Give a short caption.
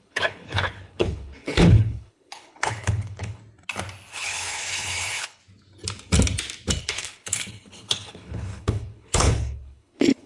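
Workbench handling sounds: repeated irregular knocks and clatter of tools and parts.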